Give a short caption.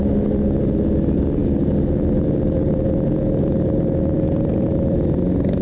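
Motorcycle engines running at a steady cruise, an even engine hum over road and wind rumble, with no rise or fall in pitch.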